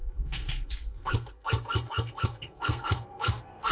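A rapid, uneven series of short knocks, about four or five a second, starting about half a second in.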